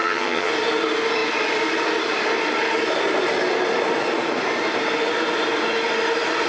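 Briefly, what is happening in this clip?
Coal hopper wagons of a freight train rolling steadily past close by, a continuous loud rumble and clatter of wheels on the rails with a faint steady hum in it.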